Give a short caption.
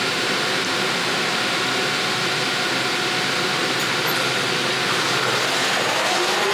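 Caterpillar EP25KPAC electric forklift lowering its mast.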